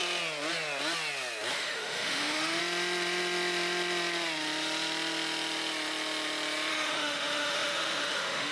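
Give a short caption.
Petrol chainsaw carving into a wooden stump, running at high revs. Several times the throttle drops and opens again, so the engine pitch dips and swings back up.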